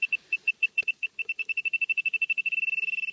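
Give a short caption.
Handheld metal-detecting pinpointer beeping high-pitched.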